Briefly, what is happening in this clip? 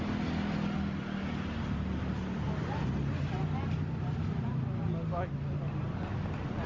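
Street traffic.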